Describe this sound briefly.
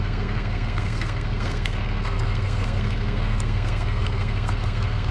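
A steady low mechanical hum, like an engine idling.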